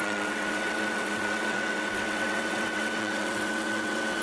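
Echo PB-580T backpack leaf blower's two-stroke engine running loud and steady at high speed, its throttle held by the cruise-control lock, the pitch holding level.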